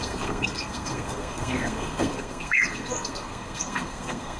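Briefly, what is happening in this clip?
Small cage birds in an aviary chirping and calling: short, separate chirps at irregular intervals, a few of them sharp and loud.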